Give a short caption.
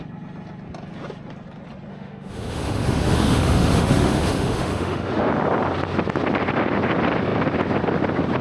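Small boat's engine running with a steady low hum.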